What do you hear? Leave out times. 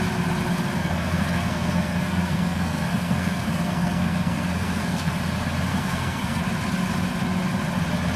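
Kubota DC93 combine harvester's diesel engine and threshing machinery running steadily as it cuts rice, a low even hum with no change in speed.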